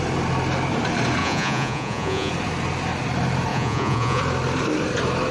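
Diesel engine of a JCB backhoe loader running steadily as the machine drives forward.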